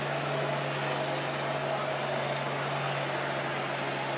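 Turbocharged International Harvester diesel tractor engine running hard and steady under load, pulling a sled down the track, its pitch held even with a dense hiss of turbo and exhaust noise.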